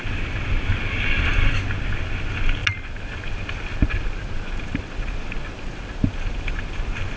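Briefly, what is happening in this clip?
Mountain bike ridden fast down a dirt forest singletrack, heard from a helmet-mounted camera: tyres running over dirt and leaves with a steady low rumble, the bike rattling, and a few sharp knocks as it hits bumps.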